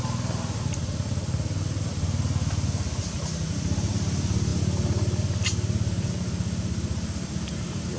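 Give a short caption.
Steady low engine rumble under an even background hiss.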